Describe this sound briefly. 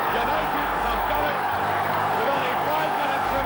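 Large football stadium crowd cheering and chanting without a break, a mass of voices celebrating a goal.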